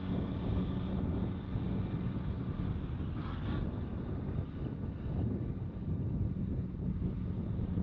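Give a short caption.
John Deere tractors' diesel engines running steadily at working revs while pulling trailed mowers through grass.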